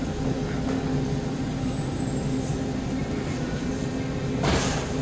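Steady electrical hum of supermarket refrigeration from an open meat case, with a short burst of noise near the end.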